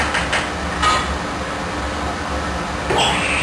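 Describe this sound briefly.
Woodworking table saw: a steady machine hum with a few knocks.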